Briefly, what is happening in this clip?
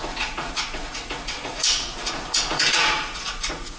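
Socket ratchet clicking in short, irregular strokes, with a few sharper metal clicks, as a stubborn bolt is worked loose.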